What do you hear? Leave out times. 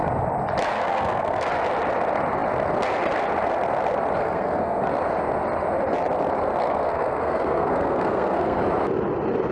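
Ice hockey rink noise picked up by a camera mounted on the goal net: a loud, constant rumble with frequent sharp knocks and clacks from play around the net.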